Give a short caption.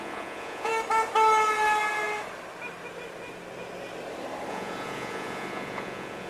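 A convoy of Citroën 2CVs driving past, their small two-cylinder engines running, while car horns toot: a few scattered short beeps.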